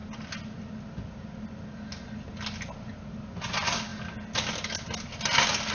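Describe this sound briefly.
Typing on a computer keyboard: scattered, irregular key clicks over a steady low hum.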